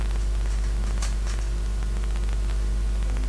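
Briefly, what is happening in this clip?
Loud, steady electrical mains hum and hiss from a poor recording setup. Under it, rapid faint clicking of a plastic 3x3 puzzle cube being turned.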